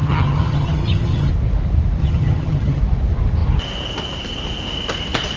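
Nature ambience: a low rumble with a few faint, short bird chirps, then, about four seconds in, a steady high-pitched insect trill starts, with two sharp clicks near the end.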